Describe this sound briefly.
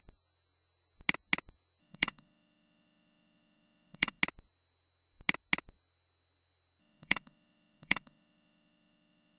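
Computer mouse clicking.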